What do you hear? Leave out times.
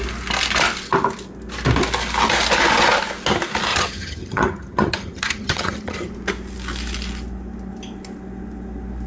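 Kitchen prep handling sounds: a frying pan and utensils knocking and clattering, plastic food packaging crinkling, and items set down on a plastic cutting board.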